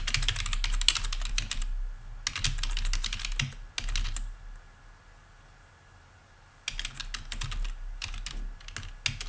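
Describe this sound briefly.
Fast typing on a computer membrane keyboard: dense runs of key clicks in bursts, broken by short pauses.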